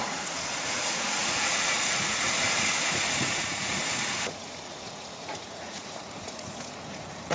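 Water from a garden hose hissing as it sprays into a hot, smoking microwave burned out by fireworks; the hiss stops suddenly a little under four and a half seconds in. Near the end, a single loud thump as the microwave is kicked over.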